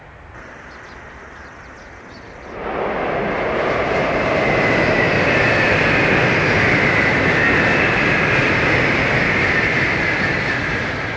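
A Tokaido Shinkansen high-speed train passing at speed on a viaduct. Its rushing noise comes in suddenly about three seconds in, holds loud for several seconds, then begins to fade near the end.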